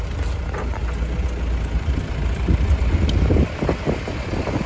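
Vehicle driving slowly over a rough, rutted dirt track, heard from inside the cabin: a steady low engine and road rumble with frequent knocks and rattles as it rides over the bumps.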